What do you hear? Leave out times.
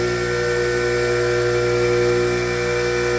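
Bench grinder motor (an 8-inch grinder with stone wheels) starting up.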